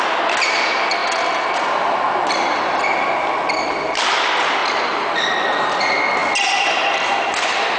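Badminton rally in a large sports hall: sharp racket strikes on the shuttlecock, one every one to two seconds, each ringing on in the hall, over a steady din of play from the surrounding courts.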